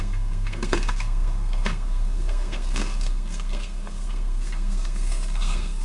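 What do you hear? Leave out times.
Close-up crunching and chewing of a brittle black sesame snap bar: irregular crackly clicks, thicker in some stretches than others, over a steady low hum.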